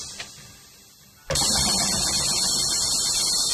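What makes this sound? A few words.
hum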